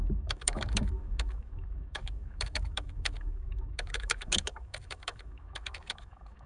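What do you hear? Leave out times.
Underwater sound picked up by a camera in a housing: a low rumble of moving water with irregular sharp clicks and crackles, some in quick clusters.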